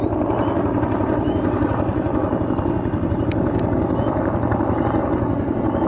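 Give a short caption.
A steady, even engine drone.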